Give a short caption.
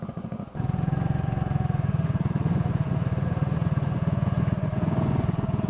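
Small underbone motorcycle engine running as it is ridden along a dirt path, a fast, even pulse of exhaust beats.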